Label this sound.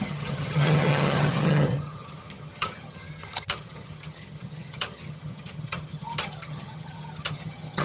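oven door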